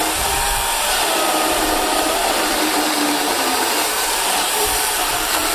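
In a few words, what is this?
chainsaw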